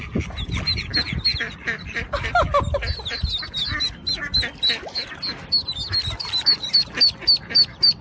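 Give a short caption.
Mallard ducklings peeping over and over in quick succession, with a duck quacking among them.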